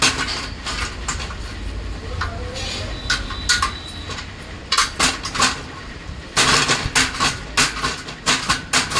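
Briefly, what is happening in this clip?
Metallic clanks and rattles from a steel treadle sewing-machine stand being pressed on and handled, in several bursts of quick knocks with quieter gaps between.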